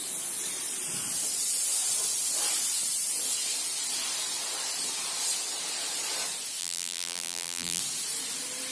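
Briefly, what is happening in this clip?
Compressed-air paint sprayer hissing steadily as paint is sprayed: a loud, high hiss that comes on suddenly and hardly varies.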